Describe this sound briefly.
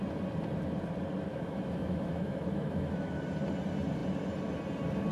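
Car driving along a wet, slushy road: steady engine and tyre noise heard from inside the cabin.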